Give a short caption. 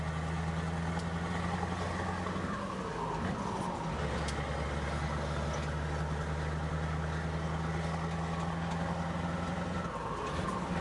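Scania 164L 580's V8 diesel on open exhaust pipes, heard from inside the cab while the truck is under way. The engine note climbs slowly as it pulls and falls away several times, as at gear changes, with a couple of short clicks.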